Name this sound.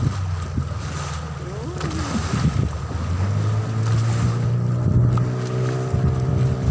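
boat engine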